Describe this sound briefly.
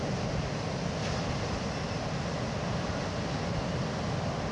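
Steady surf washing onto a beach.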